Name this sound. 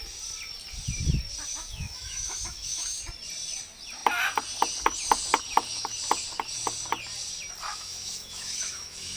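chicken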